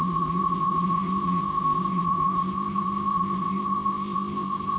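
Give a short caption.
Long sustained ringing of a metal meditation instrument: a steady low hum with a clear higher tone above it, pulsing slowly as its tones beat against each other. No fresh strike.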